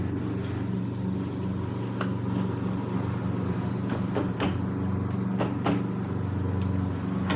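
A few sharp clicks and knocks of plastic and metal as a car's front lock carrier is wiggled forward off its mounts, the clearest between about two and five and a half seconds in, over a steady low hum.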